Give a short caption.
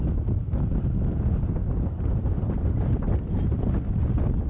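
Car driving slowly across a wooden-plank suspension bridge deck, its tyres rumbling and clattering over the loose boards, with the engine running beneath.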